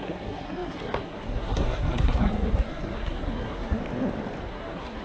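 Fast mountain river rushing over a rocky riffle, with low buffeting on the microphone that grows stronger for a couple of seconds near the middle.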